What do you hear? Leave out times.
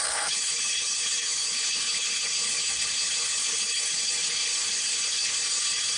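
JB 6 CFM two-stage vacuum pump running steadily while evacuating an air conditioning line set, a constant mechanical hum with steady whining tones.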